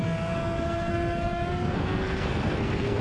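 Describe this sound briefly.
Yamaha sportbike engine running hard on a racetrack under heavy wind rush over the microphone.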